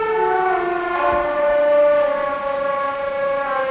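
Flute and cello playing slow, held notes that step downward in pitch, each note ringing on into the next in a reverberant concert hall.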